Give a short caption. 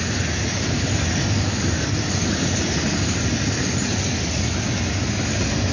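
Florida East Coast Railway freight train rolling past at speed: a steady, loud rumble of loaded hopper cars' steel wheels running on the rails.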